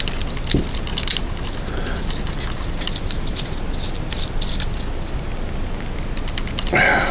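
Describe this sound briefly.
Standoffs and small screws being handled and twisted by hand against a carbon-fibre gimbal plate: scattered light clicks and scrapes, in small clusters.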